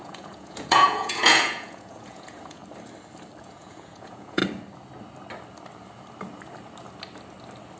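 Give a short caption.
Green beans in tomato sauce simmering in a pan, a steady bubbling.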